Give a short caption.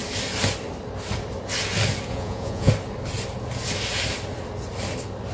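Spatula stirring and scraping a crumbly flour dough in a mixing bowl.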